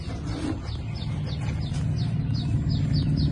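A bird chirping in a quick run of short, falling notes, about four a second, growing stronger from about a second in, over a steady low rumble.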